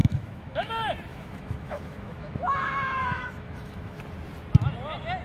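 Voices shouting on a sports pitch: a short call about half a second in, a long held shout in the middle, and quick excited calls near the end. Two sharp thuds come near the start and about four and a half seconds in.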